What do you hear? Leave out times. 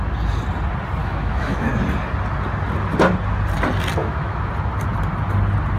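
Steady outdoor background noise with a low rumble, broken by a few sharp clicks.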